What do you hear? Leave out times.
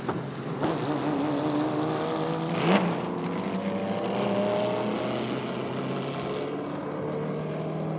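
Matech Ford GT GT1 race car's 5.3-litre V8 driving past at speed. Its pitch rises and drops through gear changes as it nears and passes.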